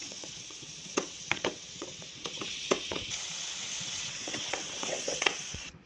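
Marinated chicken pieces sizzling in hot oil with frying onions in a metal pot, with a spatula scraping and knocking against the pot as they are stirred. The sizzle grows louder about two and a half seconds in and cuts off suddenly near the end.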